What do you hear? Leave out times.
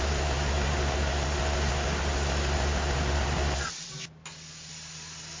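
A Tormach PCNC 1100 CNC mill runs steadily while milling a 4140 steel muzzle brake held in its 4th-axis chuck.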